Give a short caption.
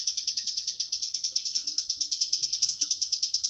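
Cicadas singing.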